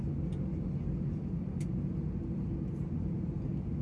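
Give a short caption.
Steady low cabin drone of an Airbus A320 with its CFM56-5B engines at idle while it taxis, heard from inside the cabin over the wing, with a few low tones held level throughout.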